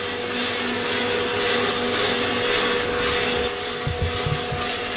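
Diedrich drum coffee roaster running, a steady whirring noise with a constant hum, and scattered faint sharp pops from the beans in first crack. A few low thumps come about three and a half seconds in.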